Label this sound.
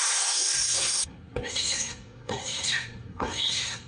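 router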